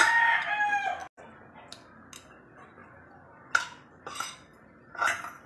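A rooster crows once for about a second and a half and is cut off abruptly. A few seconds later a spoon and fork clink against the bowls three times.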